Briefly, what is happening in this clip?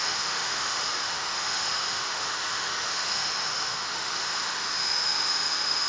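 Rolls-Royce Spey turbofan engines of a Hawker Siddeley Nimrod running on the ground: a steady jet rush under a high whine.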